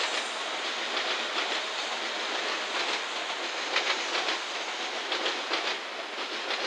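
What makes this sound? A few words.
train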